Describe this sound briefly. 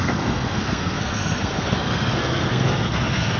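Motorcycle engine running at low speed in heavy city traffic, mixed with the rumble of surrounding cars, buses and scooters, picked up by an Insta360 One RS action camera's built-in mic.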